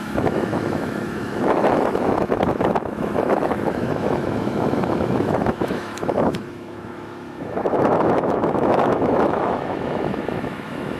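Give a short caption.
Mercury 5 hp outboard motor running at a steady cruising speed, pushing a 27-foot sailboat. Gusty wind buffets the microphone in repeated surges and at times covers the motor.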